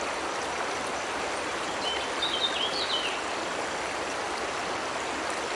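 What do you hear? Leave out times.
Cascading water rushing steadily.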